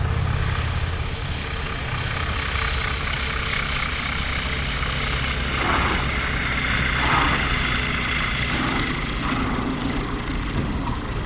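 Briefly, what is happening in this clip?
Piston engines of light propeller aircraft.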